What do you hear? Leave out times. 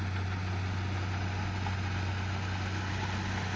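Small crawler bulldozer's diesel engine running steadily at one constant pitch.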